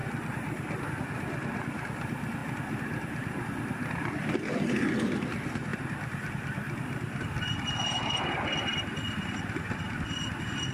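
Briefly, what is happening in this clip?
Miniature live steam locomotive running along its track, heard from the driver's seat: a steady running noise of the engine and its wheels on the rails, swelling louder a couple of times.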